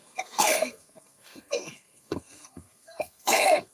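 A person coughing: two loud coughs, one about half a second in and one near the end, with a few faint short sounds between.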